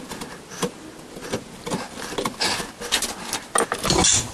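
Carving tool paring thin shavings from a wooden gunstock by hand: faint scattered scrapes and clicks, then a sharp click and a louder scrape near the end.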